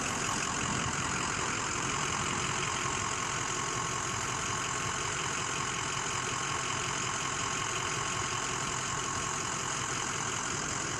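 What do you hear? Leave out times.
Ford F450 Super Duty's 6.0 L Power Stroke V8 turbo-diesel idling steadily.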